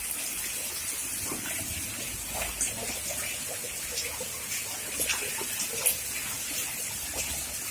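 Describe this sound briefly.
Hot-spring water pouring from pipe spouts into concrete basins and trickling along a runoff channel: a steady splashing with small drips and splashes scattered through it.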